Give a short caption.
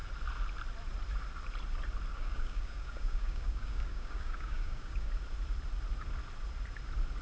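Wind buffeting the microphone with a steady low rumble, over water lapping and splashing against a canoe as it is paddled through choppy lake water.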